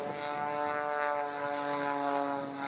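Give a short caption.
Pitts S2S aerobatic biplane's 260 hp six-cylinder piston engine and propeller running hard.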